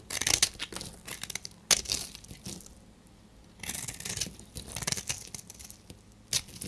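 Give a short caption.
A utility-knife blade carving shavings off a hard, dried-out bar of pink soap.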